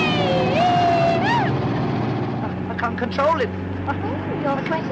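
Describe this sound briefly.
Car engine running hard at a steady speed.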